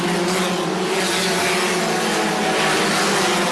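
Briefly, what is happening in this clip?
A field of hatchback touring race cars accelerating away from the grid together, many engines revving at once with overlapping pitches that rise and fall.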